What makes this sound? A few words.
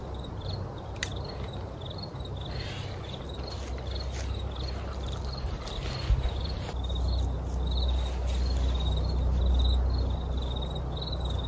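insect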